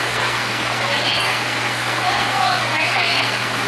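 Indistinct, distant voices, with a steady low hum underneath.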